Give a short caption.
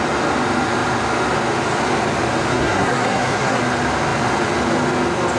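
Steady, even roar with a low hum in a Hawk jet trainer flight simulator cockpit.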